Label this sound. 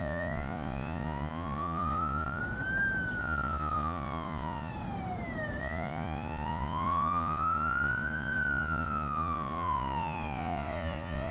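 freight train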